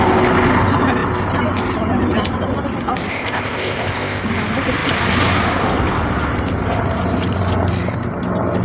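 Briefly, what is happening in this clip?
Steady low engine drone from construction machinery at a concrete pour, with passing vehicles swelling up and fading away several times.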